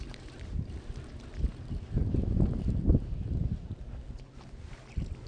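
Wind buffeting the microphone on an open boat, an uneven low rumble that gusts up around the middle.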